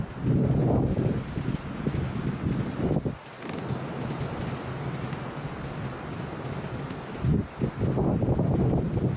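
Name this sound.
wind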